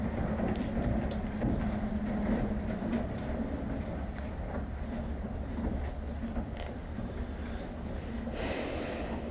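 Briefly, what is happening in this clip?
A horse eating hay in a stall while gloved hands pick through its tail: steady rustling and crunching, with a few louder knocks.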